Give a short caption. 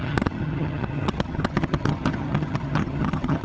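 Fireworks display.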